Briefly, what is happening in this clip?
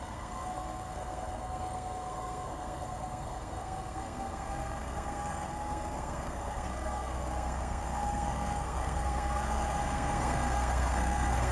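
Class 57 diesel locomotive pulling away with its train.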